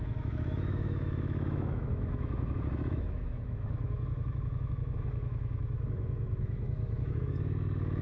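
Triumph Street Scrambler's 900 cc parallel-twin engine running while riding, its note rising and falling with the throttle, with a brief drop about three seconds in.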